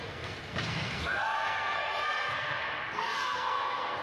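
Volleyball play in a sports hall: a sharp echoing hit of the ball about a second in, followed by players calling out.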